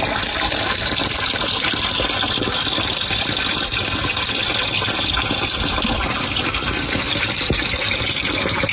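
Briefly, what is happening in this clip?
Steady sound of running water in a garden turtle pond.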